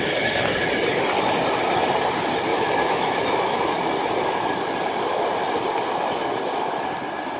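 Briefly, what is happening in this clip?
Trains passing close by on the main line: an electric Pendolino and a charter train double-headed by two Class 47 diesel locomotives with their Sulzer V12 engines. The rumble builds to its loudest.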